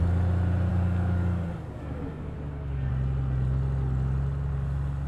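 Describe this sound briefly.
Mono-boom almond tree shaker at work: its engine runs steadily, dipping and rising in pitch between trees.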